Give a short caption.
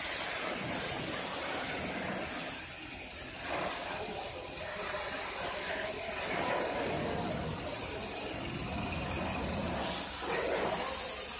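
Kärcher HD 6/15-4 Classic electric pressure washer running, its high-pressure water jet hissing against a car's bodywork over the hum of the pump motor.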